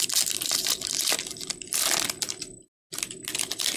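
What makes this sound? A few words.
card pack wrapper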